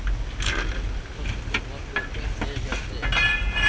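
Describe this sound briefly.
Fishing reel ticking as a hooked shark is fought on rod and line.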